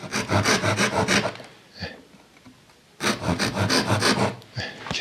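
A hand saw cutting a thin wooden lattice bar with short, quick strokes: one run of strokes, a pause about one and a half seconds in, then a second run.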